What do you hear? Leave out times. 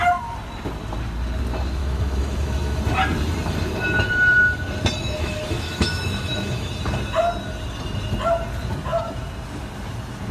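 Blackpool heritage electric tram passing close by.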